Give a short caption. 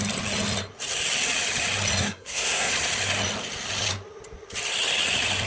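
Wood being scraped or sanded by a tool in a run of short passes, each broken off by a brief gap, over a steady hum.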